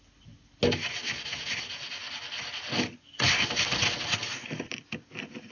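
Handling noise on a phone's microphone: coat fabric and gloved hands rubbing and scraping against it. A sudden loud scrape about half a second in, then two long stretches of rubbing with a brief break between, then shorter scuffs.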